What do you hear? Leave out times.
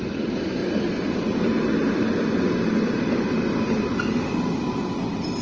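WAP 5 electric locomotive running light engine past at close range: a steady rumble of its wheels on the rails and its running gear, holding level as it goes by.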